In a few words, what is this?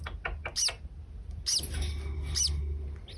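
parrot chick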